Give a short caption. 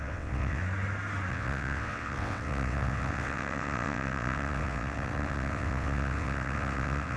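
Land Rover Discovery 4x4 crawling up a rough gravel track and coming close, its engine note rising and falling with the throttle.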